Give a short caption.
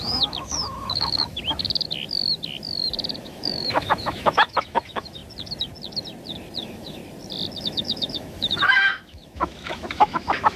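Small birds chirping and twittering steadily.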